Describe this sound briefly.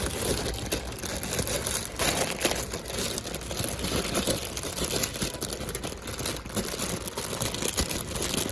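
Clear plastic bag crinkling and crackling continuously as hands pull a plush toy out of it.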